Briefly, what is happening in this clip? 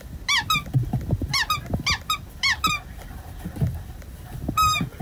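A puppy chewing a rubber banana squeaky toy: several sharp, high squeaks in short runs.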